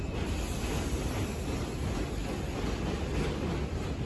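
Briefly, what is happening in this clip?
Stainless-steel New York City subway train running along an elevated steel structure.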